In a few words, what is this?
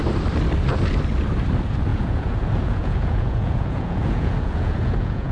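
wind noise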